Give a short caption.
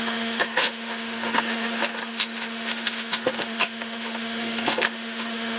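Metal parts of a hand-assembled hydraulic motor base clinking and tapping as they are fitted together, over a steady hum.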